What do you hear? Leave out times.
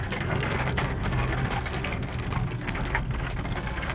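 Rain falling steadily, a dense hiss of many small drop impacts, over a low steady rumble.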